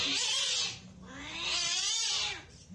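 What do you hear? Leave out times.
Two cats fighting: three loud, long hisses with a growl running through them.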